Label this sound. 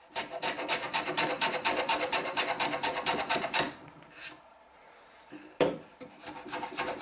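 block plane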